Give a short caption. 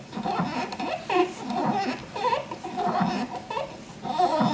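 Indistinct voice sounds in the background, chattering on and off with no clear words.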